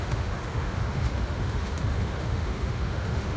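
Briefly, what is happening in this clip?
Small fire of twigs and dry leaves crackling faintly, with scattered light pops over a steady low rumble.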